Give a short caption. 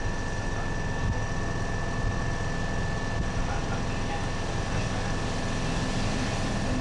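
Steady background hum with a faint, high, steady whine running through it, and a couple of light taps.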